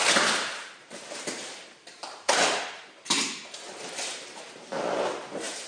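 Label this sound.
packing tape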